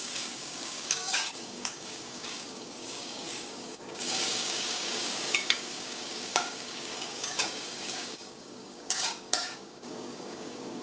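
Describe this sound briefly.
Food sizzling in hot oil in a stainless steel wok while being stir-fried, with a metal spatula repeatedly scraping and clacking against the pan. The sizzle swells louder a few times as food is turned.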